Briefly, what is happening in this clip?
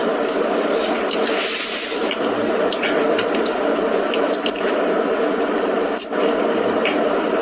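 A thick milkshake being sucked through a straw, over a steady hiss.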